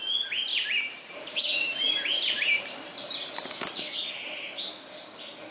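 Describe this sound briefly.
Several wild birds calling in the tree canopy.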